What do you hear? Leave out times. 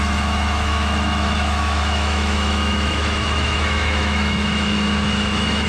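Paramotor trike's Fresh Breeze Monster engine and propeller running at full power during a take-off roll across grass.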